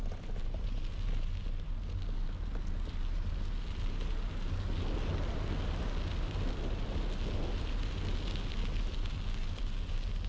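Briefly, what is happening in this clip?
Wind buffeting a moving camera's microphone, a heavy steady rumble, with the hiss of bicycle tyres rolling on a sandy dirt road.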